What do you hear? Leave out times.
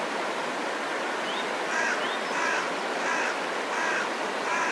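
Steady rush of a shallow river flowing over and around stepping stones.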